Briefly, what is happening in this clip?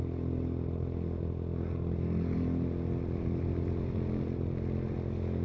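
Motorcycle engine running steadily while riding, heard from on board, its pitch shifting slightly with the throttle.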